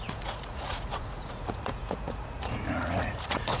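Hands working in gravelly bonsai soil, pulling a dead tree and its roots out: soft scraping and rustling with a few sharp clicks and knocks, one about two seconds in.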